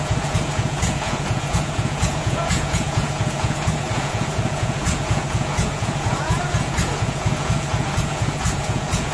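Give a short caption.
An engine running steadily at an even speed, with a fast, regular pulsing beat under a constant hum.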